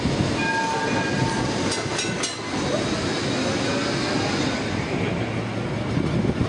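Heritage Blackpool tram running along the promenade tracks: a steady rumble of wheels and running gear on the rails. A brief faint whine comes about half a second in, and a short run of clicks about two seconds in.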